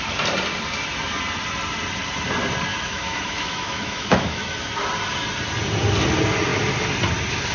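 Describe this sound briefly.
Steady hiss and hum of tofu-shop machinery.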